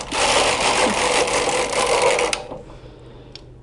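Carriage of a Singer domestic knitting machine pushed along the needle bed, knitting a row of two-colour Fair Isle with a continuous mechanical rattle that stops about two and a half seconds in. A single faint click follows near the end.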